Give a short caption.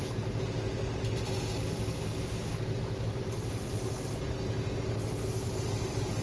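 Shoe finishing machine running steadily, its motor and spinning abrasive wheels humming, while a boot's sole edge is sanded against the wheels.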